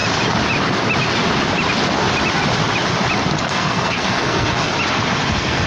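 A large flock of waterbirds taking off and flying low over water: a steady rush of wingbeats and splashing, with many short high calls scattered through.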